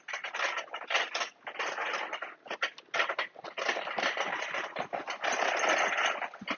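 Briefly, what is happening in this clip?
Wire shopping cart rattling and clattering as it is pushed over a tile floor, its wheels and basket giving off a dense, uneven run of clicks, with the boxed goods inside jostling.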